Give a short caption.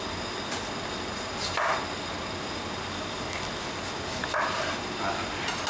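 A large kitchen knife slicing through a peeled potato and knocking down onto a plastic chopping board.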